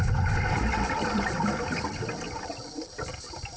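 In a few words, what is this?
exhaled bubbles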